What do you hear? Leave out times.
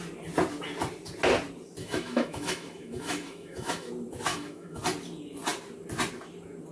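A chef's knife cutting pork belly on a plastic cutting board.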